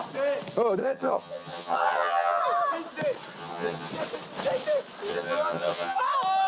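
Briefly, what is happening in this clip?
Footballers shouting, whooping and laughing during a training drill, with scattered sharp ball kicks.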